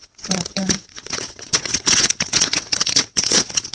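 Hands pulling apart a smoked fish on its wrapping sheet, a run of quick crinkling and tearing noises as the skin and flesh are peeled.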